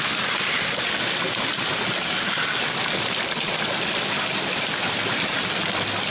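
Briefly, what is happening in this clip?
Fountain water running and splashing steadily.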